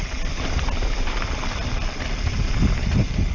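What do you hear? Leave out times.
A mountain bike rolling fast down a dirt-and-gravel trail, heard through the following rider's action-camera microphone. Wind rumbles steadily over the microphone, and the tyres crunching on gravel and the bike clattering over bumps make a stream of short clicks and knocks.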